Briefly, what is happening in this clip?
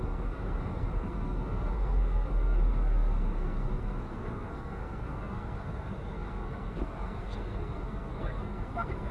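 Steady road and engine noise heard inside a moving car: a low rumble with a broad hiss.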